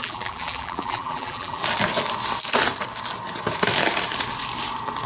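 Clear plastic shrink wrap being torn and peeled off a DVD box set, crinkling and crackling irregularly, with the loudest rips just under two and a half seconds in and again about three and a half seconds in.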